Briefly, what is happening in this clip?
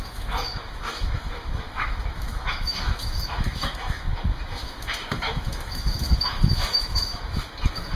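Several dogs play-fighting on a tiled floor: scuffling, with claws clicking and paws thudding on the tiles, and dog noises mixed in throughout.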